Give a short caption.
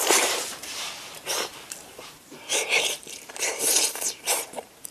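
People chewing and biting into large chunks of stewed mutton on the bone, in irregular bursts with short pauses.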